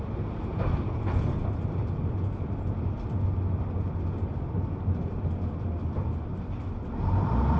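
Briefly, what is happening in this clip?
Bus engine and drivetrain heard from the back seat while under way, a steady low drone.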